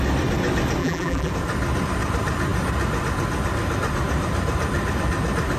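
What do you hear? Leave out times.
Steady low machinery drone of a ship's engine room running in the background.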